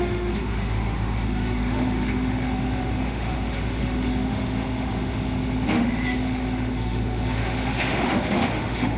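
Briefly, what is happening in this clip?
Volvo EC210D tracked excavator's diesel engine running steadily as it digs and loads soil, with several short thuds and clanks from the bucket and the soil dropping into a tractor trolley.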